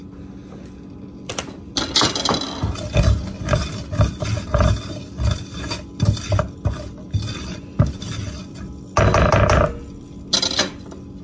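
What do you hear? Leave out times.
A spatula scraping and tapping around the bottom of a large stainless steel pan, spreading oil.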